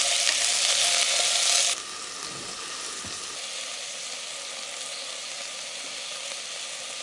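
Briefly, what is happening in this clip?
Chopped onion and bell pepper sizzling in hot olive oil in a stainless steel saucepan, stirred with a wooden spoon.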